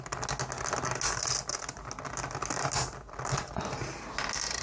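Hard plastic clicks and scrapes of a 3x3 speed cube being taken apart by hand, its centre caps prised off and pieces pulled out. The clicks are irregular, with a few sharper snaps.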